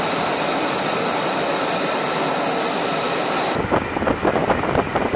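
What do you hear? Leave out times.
Steady jet-engine whine and hiss on an aircraft carrier's flight deck, with several high thin tones held steady.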